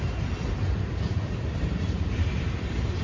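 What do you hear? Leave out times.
Freight train cars (covered hoppers, a tank car and open hoppers) rolling past at close range: a steady rumble of steel wheels on rail with faint scattered clicks.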